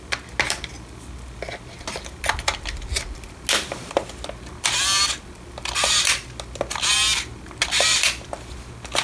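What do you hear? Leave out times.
Small plastic clicks and snaps of a Yashica T4 compact film camera being handled.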